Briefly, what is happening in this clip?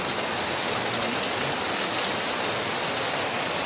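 Heavy rain falling steadily on foliage and roofs.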